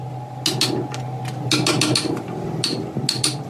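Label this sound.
ratchet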